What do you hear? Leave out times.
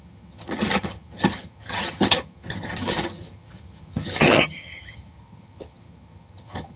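A guinea pig rummaging inside a cardboard box of packets, rustling and crinkling the paper and plastic packaging in short bursts.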